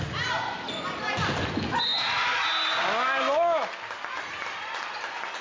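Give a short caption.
Volleyball struck several times during a rally in a large gym.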